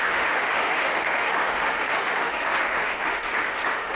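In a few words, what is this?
audience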